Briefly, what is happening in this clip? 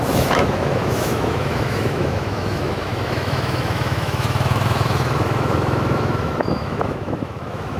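Wind rumbling on the microphone of a camera carried on a motorbike riding fast, over the bike's engine and road noise.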